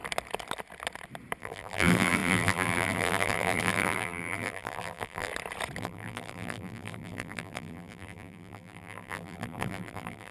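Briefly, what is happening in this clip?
Rain in a thunderstorm.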